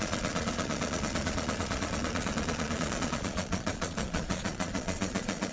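LBZ Duramax 6.6 L V8 turbodiesel running with a heavy, rapid, even rod knock, about five or six knocks a second, heard from inside the cab. The knock comes from a bearing that has failed after the engine was driven with no oil pressure.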